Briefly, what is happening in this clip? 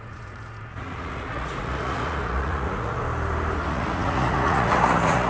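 A motor vehicle's engine running and coming closer.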